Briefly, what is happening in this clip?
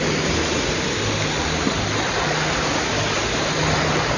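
Ocean surf washing and breaking around the shallows, with wind buffeting the phone microphone.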